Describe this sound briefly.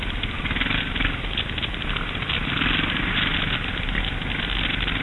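KTM 525 enduro motorcycle's single-cylinder four-stroke engine running as the bike is ridden, heard faintly as a steady low rumble.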